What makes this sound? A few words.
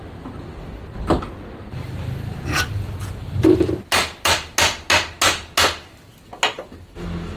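table saw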